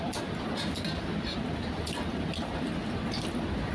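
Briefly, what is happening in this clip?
Close-up mouth sounds of eating instant noodles and drinking.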